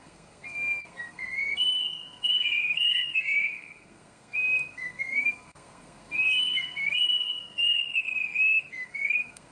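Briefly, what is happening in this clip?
Kedasih (Cacomantis cuckoo) calling.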